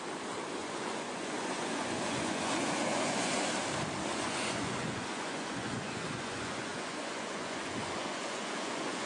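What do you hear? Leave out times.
Sea surf washing in over shoreline boulders: a steady rush of breaking waves that swells and eases.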